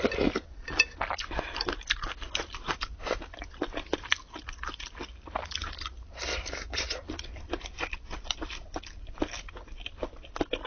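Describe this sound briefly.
Close-miked eating of noodle soup with sausages: wet chewing and biting throughout.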